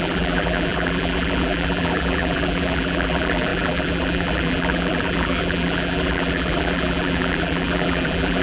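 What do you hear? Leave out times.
Kubota L3301 tractor's three-cylinder diesel engine idling steadily.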